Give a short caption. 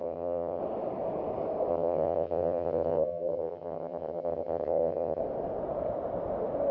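Loud, steady rushing and gurgling water of a mountain stream.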